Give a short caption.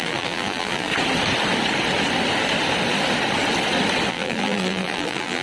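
Shallow rocky stream water running over stones, a steady rushing.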